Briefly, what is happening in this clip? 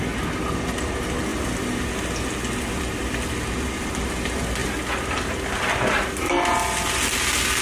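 Diced bell pepper and onion sizzling in olive oil in a nonstick frying pan.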